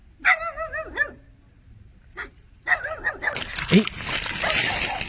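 A dog barking in quick strings of short yelping barks, once about half a second in and again near three seconds, followed by water splashing as a hand grabs in shallow muddy water.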